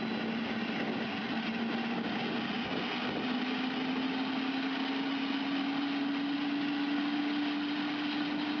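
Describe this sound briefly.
Eurocopter AS350 B2 helicopter running on the ground with its Turbomeca Arriel turboshaft engine and main rotor turning: a steady loud rush, with a turbine whine that slowly rises in pitch at times.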